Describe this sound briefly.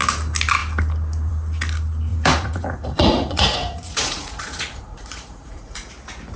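Eggs cracked one after another against the rim of a mixing bowl and dropped onto a heap of flour: a series of sharp cracks and knocks.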